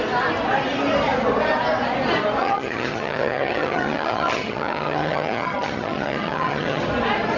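Speech only: young people chatting, several voices talking at once.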